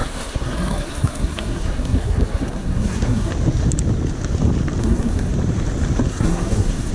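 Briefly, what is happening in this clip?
Wind buffeting the microphone of a mountain bike's action camera at speed, over the rumble of knobby tyres rolling on a dirt trail, with many small knocks and rattles from the bike over rough ground.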